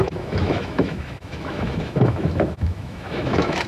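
Knocks, bumps and scrapes as a deer carcass is hauled up into a pickup truck bed, with one sharp thump about two seconds in.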